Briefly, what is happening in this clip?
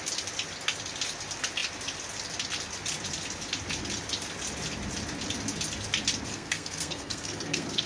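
Rain falling steadily and pattering on surfaces during a thunderstorm.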